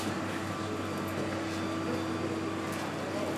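Evergreen branches of a large Christmas tree rustling and scraping through a doorway as it is hauled on a rope, with a few brief crackles, over a steady hum.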